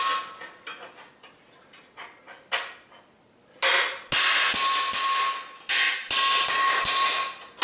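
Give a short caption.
Hand hammer striking a hand-held chisel walked along a slit in a red-hot mild steel bar on the anvil, splitting the bar. It comes as quick runs of sharp blows, each leaving a metallic ring, broken by short pauses.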